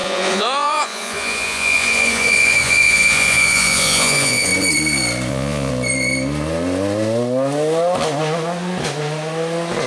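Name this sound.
rally car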